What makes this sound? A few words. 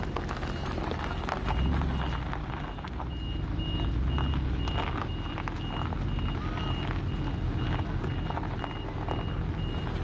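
car exhaust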